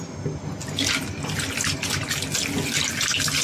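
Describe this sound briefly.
Tap water running into a stainless-steel kitchen sink and plastic basin as peeled shrimp are rinsed by hand, with splashing.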